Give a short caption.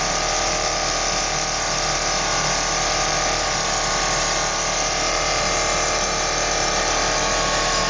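Small single-cylinder brass model steam engine running fast, a steady mechanical whirr over a steady hiss.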